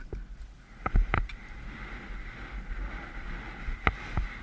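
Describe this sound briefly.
Wind buffeting a helmet-mounted camera's microphone during a horse's cross-country gallop, over a rhythmic thudding of the gallop strides, with a few sharp knocks along the way.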